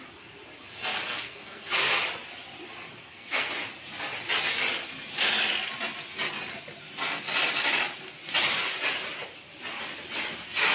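Handheld mini fogging machine spraying mosquito fog in repeated hissing puffs, about one a second.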